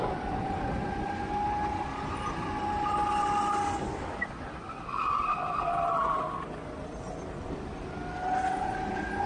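Go-kart engine running at racing speed, its whine rising and falling in pitch, with two louder stretches about three and a half and five and a half seconds in.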